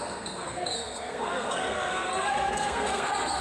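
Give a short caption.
Basketball game in a gym: a ball being dribbled on the hardwood court, with crowd and players' voices and shouts all through, echoing in the large hall.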